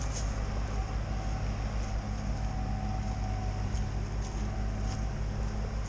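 Belarus tractor's diesel engine running under load as it tows a UAZ Patriot through deep mud ruts: a low, even drone.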